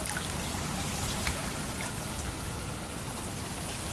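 Steady rush of flowing water, with a few faint clicks over it.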